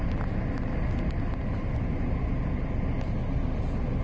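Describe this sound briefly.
Steady low rumble of a car driving: engine and road noise, with no breaks.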